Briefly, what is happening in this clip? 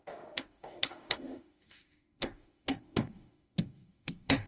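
Small magnetic balls clicking and snapping together as they are placed, with sharp single clicks and short rattling runs at irregular intervals.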